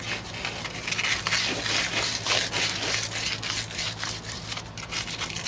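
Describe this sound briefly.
Quick back-and-forth rubbing of sandpaper on a metal battery cable lug, scrubbing the contact surface bright for a clean connection.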